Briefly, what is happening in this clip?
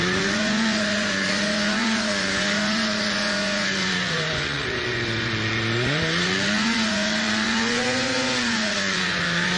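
2004 Polaris RMK 800 snowmobile's two-stroke twin engine revving up and down repeatedly as the sled is ridden through deep powder, its pitch rising and falling with the throttle.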